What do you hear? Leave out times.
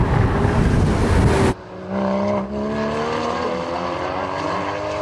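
Racing car engines in a slalom, one car after another, revving up and dropping back as they accelerate, brake and change gear between the cones.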